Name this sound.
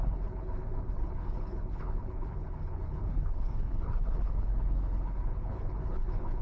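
bus engine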